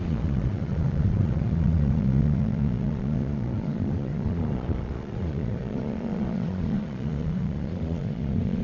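Ocean surf and wind blowing over the microphone, with a low engine drone running underneath whose pitch wavers slightly.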